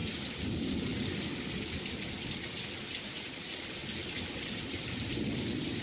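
Heavy rain pouring steadily in a thunderstorm, a dense even hiss, with low rumbles swelling about half a second in and again near the end.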